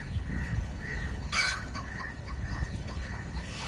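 Chickens clucking: a run of short, soft calls with one sharper, brief squawk a little under halfway through, over a steady low rumble.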